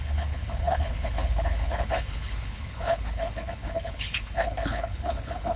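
Fine-tip 0.3 pen scratching faintly across watercolour paper in a string of short strokes, outlining painted shapes, over a low steady room hum.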